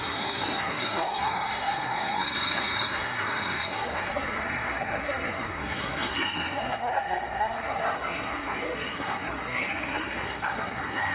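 Steady, loud fairground din: amusement rides running and a crowd, with a few voices calling out.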